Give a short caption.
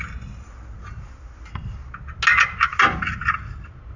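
Sharp metallic clinks from work under the car.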